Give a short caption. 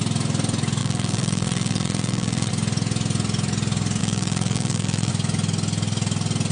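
Motorized outrigger boat's engine running steadily as the boat cruises, heard from on board, with an even hiss over it.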